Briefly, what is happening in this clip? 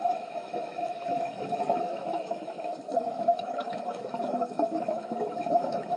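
Underwater sound of scuba divers breathing through their regulators: exhaled bubbles rushing and gurgling continuously, over a steady mid-pitched hum.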